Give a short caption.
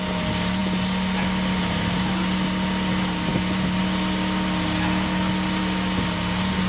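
Irregular scraping strokes of a hand edging tool on a wet concrete kerb, over a steady engine hum.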